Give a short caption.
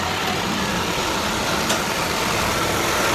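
A rooster crowing a few times, with a few light clicks.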